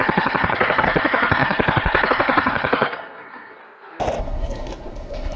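Airsoft electric gun firing one long full-auto burst of rapid, evenly spaced shots that stops suddenly about two and a half seconds in. Quieter handling and rustling noise follows about a second later.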